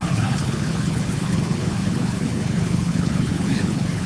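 Steady outdoor background of a low murmur of distant voices over a hum of vehicle traffic, after a split-second dropout right at the start.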